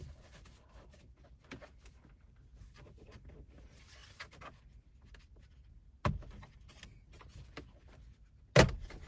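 Plastic lower trim panel of a 2015 Acura TLX centre stack being pried off by hand: faint rubbing and handling, then two sharp snaps about two and a half seconds apart, the second louder, as its clips let go.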